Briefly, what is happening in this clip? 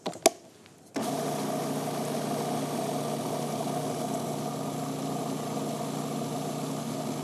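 A few plastic clicks as the food processor's lid is fitted and locked.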